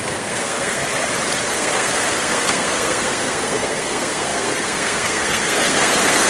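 Ocean surf washing over the shallows of a sandy beach, growing louder near the end as a wave rolls in.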